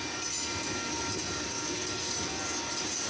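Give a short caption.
Double-stack intermodal freight train's well cars rolling past on the rails: a steady rumble of wheels on track, with thin, steady, high-pitched wheel squeal running through it.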